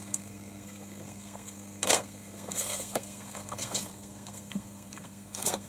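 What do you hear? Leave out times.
A cat scrabbling up onto shelves: a few short rustles and scrapes of its paws.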